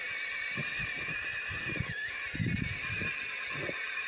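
Whine of the FMS FCX24 1/24-scale RC truck's brushless motor and gears. The whine wavers in pitch with the throttle and dips briefly about two seconds in. Uneven low rumbling comes from the tyres churning through deep snow.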